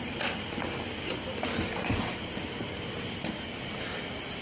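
A few clicks and taps of fingers working the plastic air vent on top of a Spyder Spike 2 full-face helmet: one sharp click about half a second in, another about three and a half seconds in, and faint ticks between. Crickets chirp faintly in the background.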